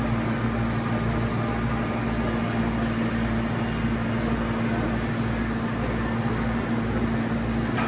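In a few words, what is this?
machine hum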